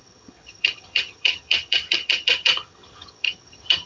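A quick run of about ten light computer-keyboard keystrokes over two seconds, then two more near the end, faint through a laptop microphone.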